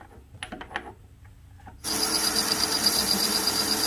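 A few light metal clinks as an aluminium blank is seated in a lathe's three-jaw chuck. About two seconds in, a metal lathe starts cutting the spinning aluminium disc, with a steady cutting noise over a fast, high-pitched pulsing.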